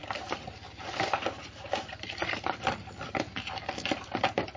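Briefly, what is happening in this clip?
Greasy motorcycle roller chain being scrubbed with a brush and worked by hand in a basin of cleaning fluid.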